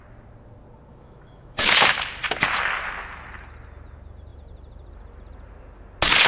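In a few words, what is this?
rifle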